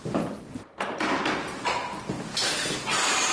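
A door being handled and opened: a sharp click about half a second in, then rustling. Near the end comes a longer, louder breathy rush, fitting a startled gasp.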